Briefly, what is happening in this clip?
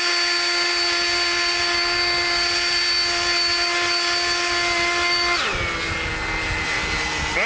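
Handheld leaf blower running at full speed with a steady whine, blowing sawdust off a lawn.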